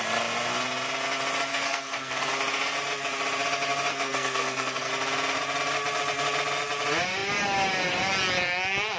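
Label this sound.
motorcycle engine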